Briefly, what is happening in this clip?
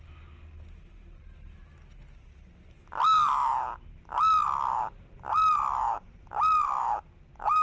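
Zebra dove (perkutut) giving its loud 'koar' call.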